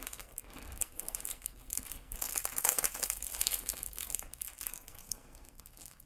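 Food packaging crinkling and rustling as it is handled: a dense run of sharp crackles, thickest about two and a half to three and a half seconds in.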